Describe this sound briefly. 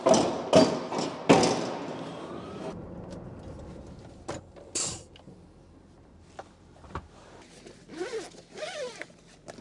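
Thumps, knocks, clicks and rustling as bags and other things are handled and set down inside a truck cab.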